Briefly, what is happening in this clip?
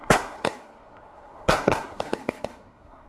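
Fireworks display.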